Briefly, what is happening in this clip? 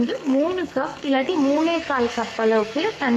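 A woman talking without pause over rice faintly sizzling as it is stirred with a wooden spatula in a hot pan.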